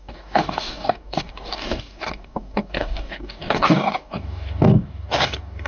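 Plastic bags and bubble wrap crinkling and rustling, with scrapes and light knocks of cardboard, as a hand rummages through a box of packed parts. A low steady hum comes in about four and a half seconds in.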